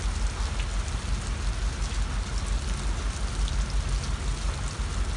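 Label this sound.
rain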